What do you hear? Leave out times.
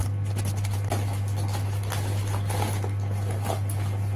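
Hand-eating from a paper-wrapped rice packet.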